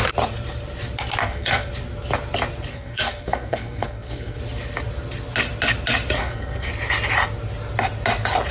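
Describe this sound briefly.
Hand food prep in a wooden bowl: a wooden spoon scraping and tapping among dry rolled oats and chia seeds, with scattered sharp clicks and rustling as ingredients are added.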